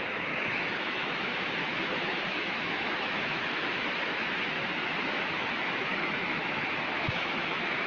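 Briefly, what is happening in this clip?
Elephant Falls, a tiered waterfall pouring over a rock face into a pool and on down a rocky channel: a loud, steady rush of falling water with no breaks.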